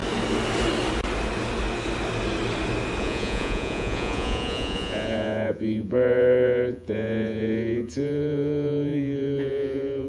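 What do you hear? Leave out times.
Subway train running past a station platform, a steady rumble of wheels on rails with a faint high squeal.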